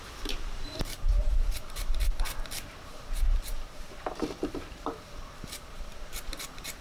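Knife slicing shallots held in the hand, cutting against the thumb with no board: a quick run of crisp snips through the crunchy bulbs, with a few dull low knocks among them.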